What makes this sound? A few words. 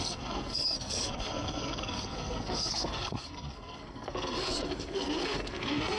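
wind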